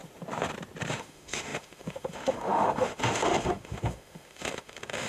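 Rustling of cold-weather clothing and gear with light irregular knocks as survey marker flags are pulled from a plastic sled.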